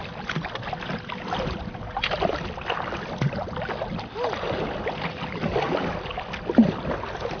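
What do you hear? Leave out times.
Kayak being paddled: paddle blades dipping and pulling through the water in an irregular series of splashy strokes, over a steady wash of water along the hull.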